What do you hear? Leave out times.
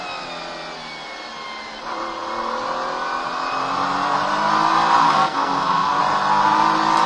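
Acura NSX GT3 race car's twin-turbo V6 heard from inside the cockpit, accelerating hard through the gears. The pitch climbs in each gear.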